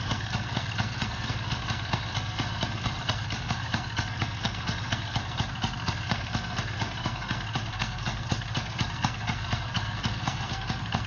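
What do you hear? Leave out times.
Vespa PTS scooter's two-stroke single-cylinder engine idling steadily at an even rhythm, with no revving.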